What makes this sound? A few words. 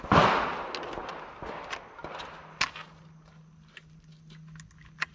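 gunshot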